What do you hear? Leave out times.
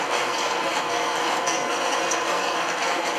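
A few light knocks.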